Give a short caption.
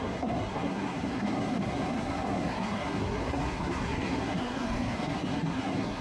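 ÖBB Railjet passenger train rolling past at low speed: a steady rumble of wheels on rail with many sharp clicks as the bogies cross rail joints and points, slowly growing louder.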